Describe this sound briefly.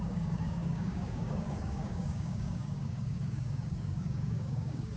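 A motor vehicle engine running steadily, a low unbroken hum.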